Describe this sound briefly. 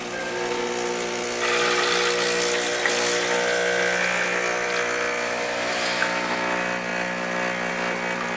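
Nespresso Le Cube capsule espresso machine brewing.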